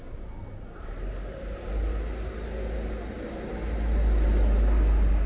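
A motor vehicle passing on the street: a low rumble that builds from about a second in and is loudest near the end.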